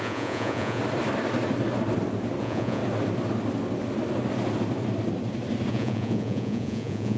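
JR West 115 series three-car electric multiple unit passing close by, with a steady, loud sound of wheels running on rails and the cars' running gear going past.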